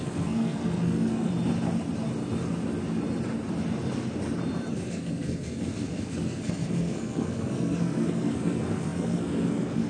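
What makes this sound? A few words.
wheel loader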